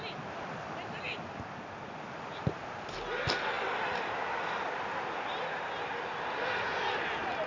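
Football kicked in an empty stadium: a sharp thud about two and a half seconds in and another about three and a half seconds in, as the goal is scored. It is followed by players shouting and yelling in celebration, echoing around the empty stands.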